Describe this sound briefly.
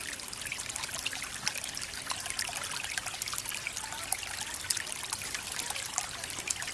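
Shallow forest creek trickling over stones: a steady splashing hiss with many small plinks and drips.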